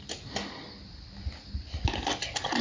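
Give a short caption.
Small die-cast toy car clicking and rattling against the plastic cab of a Hot Wheels Mega Truck as it is fitted into place.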